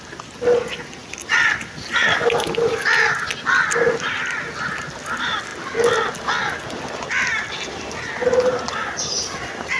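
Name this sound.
kitten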